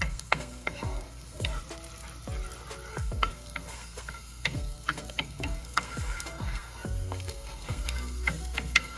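A wooden spatula stirs minced garlic and onion sizzling in oil in a nonstick frying pan. There are frequent light clicks and scrapes of the spatula against the pan.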